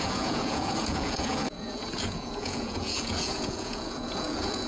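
An RC scale crawler's 540 brushed motor and geared drivetrain running under load as it crawls over loose gravel and rock. Tyres crunch and click on stone. The sound drops sharply a little under two seconds in, leaving a quieter drivetrain hum with scattered clicks from the tyres on rock.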